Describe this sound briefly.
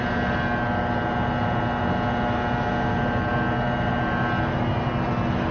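Electric hair clippers running with a steady buzz during a haircut.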